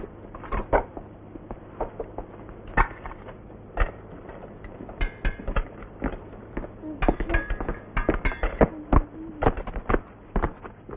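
Irregular knocks and clinks of objects being handled, sometimes several a second, with a few short low tones in the second half.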